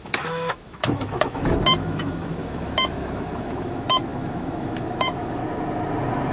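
Kia Sorento's engine started by push button: it catches about a second in and settles into a steady idle. Over the idle, a warning chime sounds four times, about once a second.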